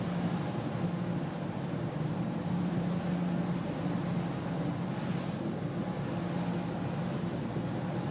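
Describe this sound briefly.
Viking sportfishing boat running at speed: a steady low engine drone under a loud rush of wind and water passing the hull.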